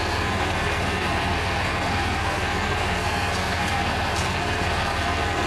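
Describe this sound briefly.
Dodge pickup's diesel engine idling steadily.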